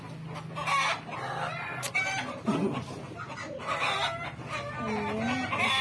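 A man groaning and moaning in pain in short bursts, with chickens clucking in the background.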